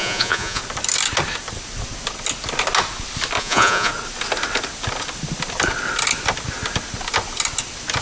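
Hands and a clutch adjuster tool working through a car's shifter opening: scattered light clicks, taps and scrapes, with one sharper click about two and a half seconds in. The adjuster is being turned to add clutch pressure.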